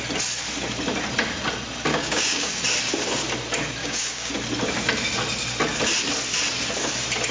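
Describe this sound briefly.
Automated grommet dial-table assembly machine running: a steady clatter of small metal parts and hissing air from its pneumatic grippers and cylinders, with many small clicks.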